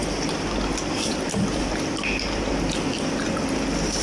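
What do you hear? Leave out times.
A man chewing a mouthful of goat meat and rice, with scattered small wet mouth clicks and the soft squish of fingers working rice and sauce on a paper plate.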